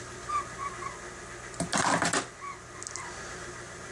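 A hard candy cane falls off the end of a motor-driven threaded rod and clatters down a folded white chute into a small tray about two seconds in, a quick run of sharp knocks. Under it a steady low hum from the small AC motor turning the rod, with faint short squeaks now and then.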